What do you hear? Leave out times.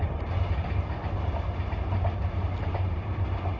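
Intercity passenger train with PT INKA coaches running away over the rails.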